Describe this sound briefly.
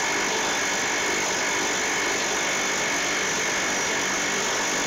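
Cordless impact wrench running hard without a break, driving a socket on the strut rod's end nut to spin it off.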